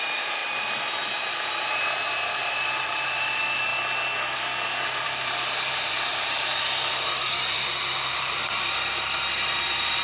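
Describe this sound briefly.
Electric drive motor of a 1/4-scale RC motorbike running on a bench power supply, spinning the rear wheel through the chain, with a faint whine that slowly rises in pitch. Its speed keeps climbing because, as the owner suspects, the controller board isn't controlling the motor.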